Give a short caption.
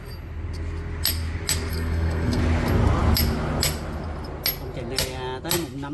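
Hammer striking a steel chisel to chip into a brick wall.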